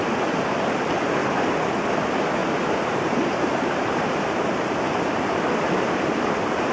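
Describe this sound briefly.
Small mountain river rushing over rocks and little cascades: a steady, even rush of water.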